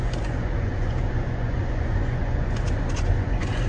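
Steady low rumble of a car heard from inside the cabin, with a few light clicks about three seconds in.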